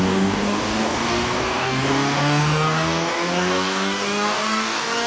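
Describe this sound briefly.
Supercharged Honda Civic FN2 Type R's K20 2.0-litre four-cylinder engine making two full-throttle pulls on a rolling-road dyno.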